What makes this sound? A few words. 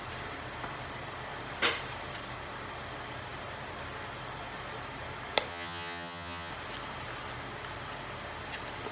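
room tone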